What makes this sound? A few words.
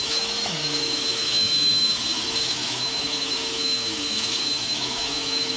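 vacuum cleaner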